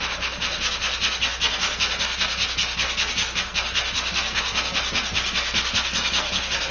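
A hand file rasping on a cedar canoe plank in quick, even back-and-forth strokes, filing the plank down so it fits.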